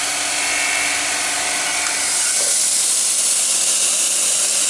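Steady hiss of compressed air and coolant mist blowing from a fogbuster nozzle, with a small two-piston diaphragm compressor humming under it at first. About two seconds in, the hum fades and the airy hiss grows stronger.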